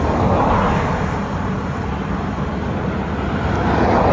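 Road traffic passing a cyclist: tyre and engine noise swells and fades about half a second in and again near the end, over a steady low rumble.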